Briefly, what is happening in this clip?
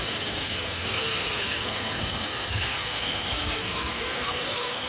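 Steady, high-pitched drone of insects, a dense shrill hiss with no breaks.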